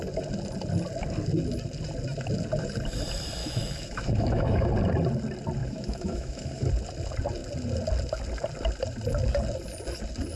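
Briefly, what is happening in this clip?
Underwater sound of a scuba diver among Hawaiian spinner dolphins. Faint high dolphin whistles come and go over a low water rumble.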